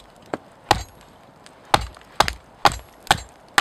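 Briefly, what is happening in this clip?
Axe blade chopping into an upright log section held on a chopping block, hewing off a flat face.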